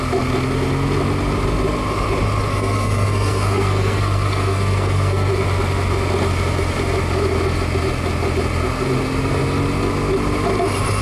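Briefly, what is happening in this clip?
Vehicle engine running under way, with road and wind noise.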